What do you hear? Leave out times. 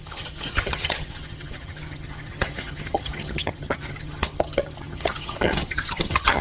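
Mouth sounds of a tongue licking a glass plate with popping candy: wet smacks and scattered sharp clicks and crackles.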